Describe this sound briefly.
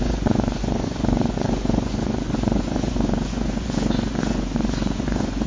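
Three-month-old kitten purring steadily while being stroked, the contented purr of a kitten that is comfortable, wants affection and is getting sleepy.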